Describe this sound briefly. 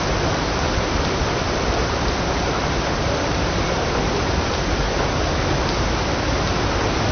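Rain falling steadily: an even hiss with no tones, and a few faint drips or ticks.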